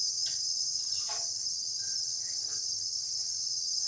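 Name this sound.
rooster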